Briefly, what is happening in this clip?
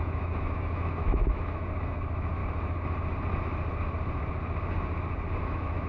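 Steady riding noise from a Honda NC750X DCT motorcycle at city speed: low wind rumble with the 745 cc parallel-twin engine running underneath.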